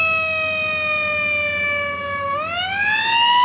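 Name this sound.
fire engine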